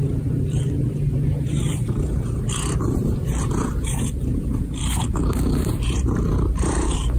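Domestic cat purring steadily, heard close up, with brief scratchy noises every second or so.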